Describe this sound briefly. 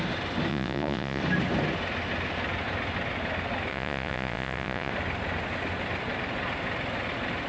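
Heavy diesel engine running steadily at idle.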